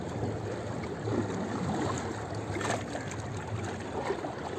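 Shallow water of the River Ganga flowing fast around feet standing in it, a steady rushing wash with a brief louder splash about three seconds in.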